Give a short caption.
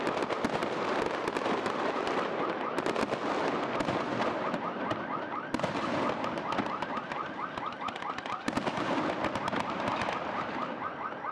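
Electrically fired fireworks display going off continuously: overlapping bursts, pops and crackling stars.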